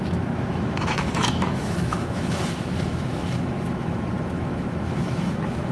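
Steady low background rumble and hiss, like room ventilation, with a few faint soft clicks about a second in.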